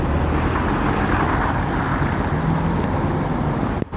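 Torrential rain falling as a steady hiss, with a heavy rumble of wind and water on a rain-soaked microphone. The sound drops out for a moment near the end.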